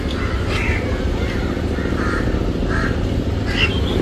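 Crows cawing: a series of short calls a little under a second apart, over a steady low background rumble.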